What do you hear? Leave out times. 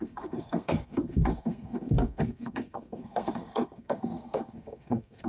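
Small Phillips screwdriver turning screws out of the plastic window catches on a motorhome window frame.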